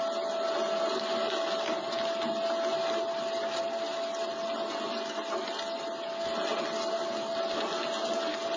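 Stainless-steel electric meat grinder running steadily, its motor giving a constant whine while meat is pushed down the hopper and forced out through the grinder plate.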